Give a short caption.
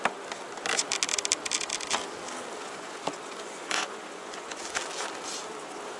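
Honeybees buzzing steadily over an open hive. Scattered sharp clicks and scrapes come from wooden frames being shifted and levered with a hive tool.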